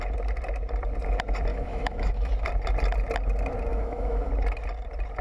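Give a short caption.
Mountain bike riding down a dirt singletrack: wind rumbling over the action camera's microphone, tyre noise on the dirt, and the bike rattling and clicking over bumps throughout.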